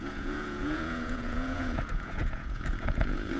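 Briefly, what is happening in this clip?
KTM 300 EXC two-stroke single-cylinder dirt bike engine revving up and down again and again as it is ridden hard off-road, with short knocks and rattles of the bike over rough ground.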